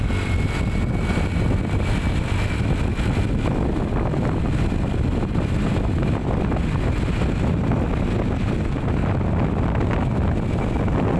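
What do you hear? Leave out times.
Steady road and engine noise from a moving vehicle, with wind on the microphone and a faint high whine drifting slightly in pitch.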